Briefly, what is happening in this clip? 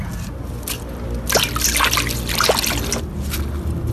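Hand preparation of fresh herbs on a wooden chopping board.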